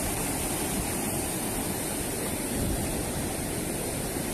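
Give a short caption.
Water pouring over a river weir: a steady, even rush of falling water with the fast current running through it.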